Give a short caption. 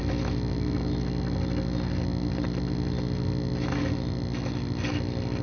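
A steady electrical hum from a nest-box camera's microphone.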